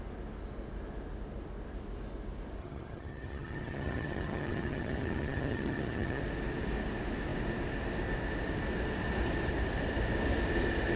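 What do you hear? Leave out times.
British Rail Class 09 diesel shunter running, its English Electric six-cylinder engine giving a steady low rumble.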